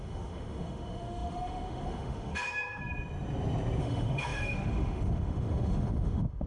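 City tram going by: a low rumble on the rails with a motor whine rising in pitch, and two short ringing bell signals about two seconds apart. Near the end, a run of sharp clicks and knocks.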